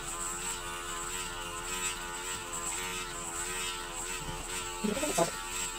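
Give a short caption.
Motorised microneedling pen running continuously, a steady electric motor hum with slightly wavering pitch as its needle cartridge is worked over the skin of the cheek.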